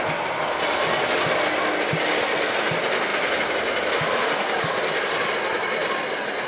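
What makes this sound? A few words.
ambient noise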